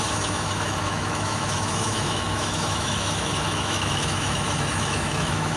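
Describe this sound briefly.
Wood lathe running with a steady hum while a flat scraper cuts the spinning palm-wood cylinder, a continuous scraping and rasping of steel on wood.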